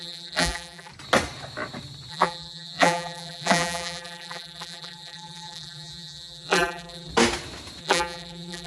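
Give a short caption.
Bamboo being chopped with a blade.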